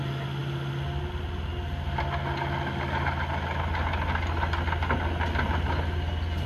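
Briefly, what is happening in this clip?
Kubota KX080-4 midi excavator's four-cylinder diesel engine running, its load rising and falling as the hydraulics work the boom and bucket.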